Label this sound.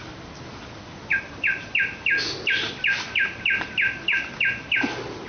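bird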